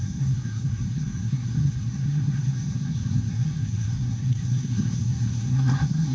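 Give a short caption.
A steady low engine rumble, like a motor vehicle running near the roadside.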